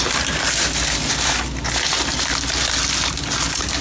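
Small parcel's packaging being unwrapped by hand: faint, irregular crinkling with scattered crackles.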